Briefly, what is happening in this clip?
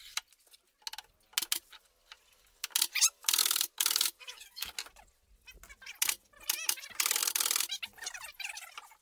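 Wooden knocks, rattles and scraping as plywood parts are handled and fitted into a subwoofer cabinet under construction.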